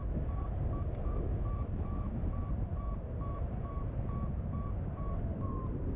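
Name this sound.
variometer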